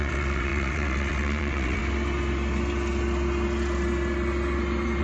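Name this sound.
tractor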